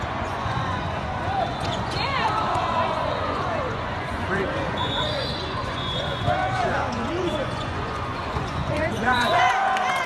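Volleyball hall din: a steady murmur of voices from players and spectators across many courts. Through it come sharp ball hits and short squeaks from sneakers on the sport-court floor, busier and louder in the last second or so.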